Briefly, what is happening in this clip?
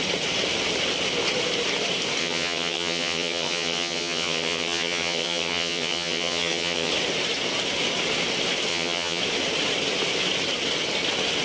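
Heavy rain pouring down onto wet paving and tables, a dense, steady hiss that does not let up.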